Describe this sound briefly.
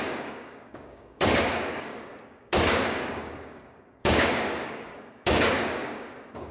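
Six single 9mm shots from a Grand Power Stribog with no muzzle brake, fitted only with its stock thread protector. The first two come close together.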